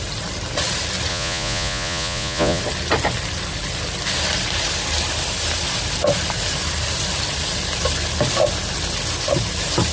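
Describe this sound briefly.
Noodles and vegetables sizzling in a hot nonstick frying pan while being stirred with a plastic spatula.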